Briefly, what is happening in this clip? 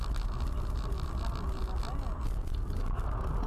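Car cabin noise from a dashboard camera while driving: a steady low rumble of road and engine.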